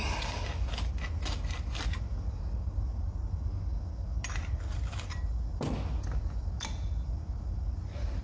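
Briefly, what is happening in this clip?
Scattered clicks and knocks of a steel door hinge and hand tools being handled at a workbench.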